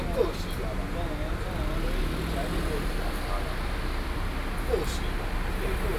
中央北路, Beitou District, Taipei City - Around the corner